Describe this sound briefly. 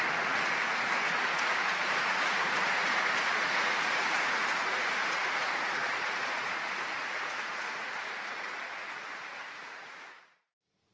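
Audience applauding after a violin-and-orchestra piece.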